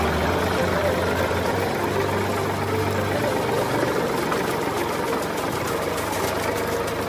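Water gushing from a metal pipe and splashing onto gravel, over a small motor running steadily; the motor's low hum drops away about three seconds in.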